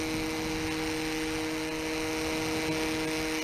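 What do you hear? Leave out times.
Propeller motor of an FPV model plane heard from its onboard camera.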